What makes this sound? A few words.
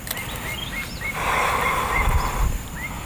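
bird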